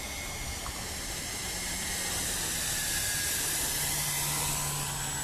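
Electric E-flite Carbon-Z radio-controlled model plane making a low pass: a steady hiss of the propeller and a faint motor whine that grows a little louder and drops in pitch as the plane goes by. A cow starts to moo right at the end.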